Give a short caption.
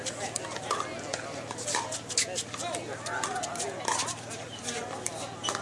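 Pickleball paddles striking a hard plastic ball during a rally.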